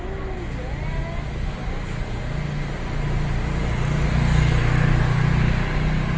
Walking across the different streets, Environmental sounds, Motorcycle sound, Traffic Sound, Walking through a variety of different kinds of shops, Binaural recordings, Zoom H4n+ Soundman OKM II
6 February 2014, 14:21